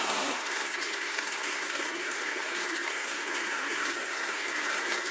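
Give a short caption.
Toilet flushing.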